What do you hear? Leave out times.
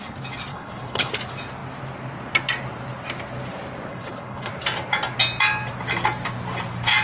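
Hand ratchet clicking and metal tools clinking on a truck's front steering knuckle as the wheel speed sensor is worked loose.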